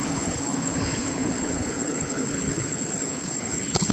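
Steady low rumble with a faint droning hum, like a distant engine. A couple of sharp clicks come near the end.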